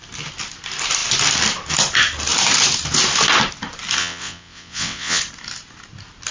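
Sheet of baking paper rustling and crinkling as it is handled, with a few short sharp taps.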